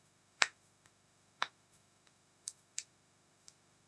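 About five small, sharp clicks at irregular intervals from fidgeting hands, in an otherwise near-silent room.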